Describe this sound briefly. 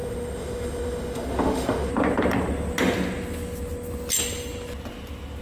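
Metal lathe running with a steady low hum and a faint whine.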